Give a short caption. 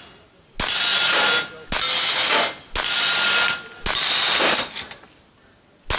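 Gunfire at a cowboy action shooting stage: the last few revolver shots in quick succession.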